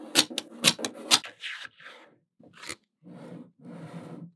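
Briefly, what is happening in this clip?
Small magnetic balls snapping together with a dozen or so sharp, irregular clicks, between stretches of the balls rolling and rubbing against one another.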